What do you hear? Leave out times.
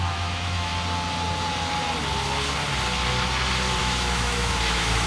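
Stand-up jet ski engine running.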